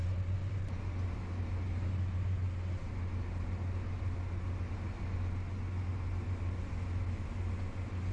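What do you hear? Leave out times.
Tractor engine running steadily under load, a constant low drone heard from inside the cab.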